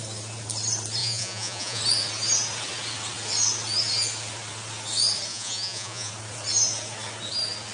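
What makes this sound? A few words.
bird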